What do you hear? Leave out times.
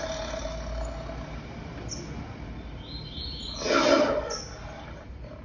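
A lion roaring in three loud, rough bursts.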